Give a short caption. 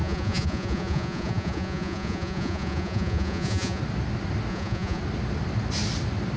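Greyhound coach's diesel engine idling, a steady low hum heard from inside the passenger cabin.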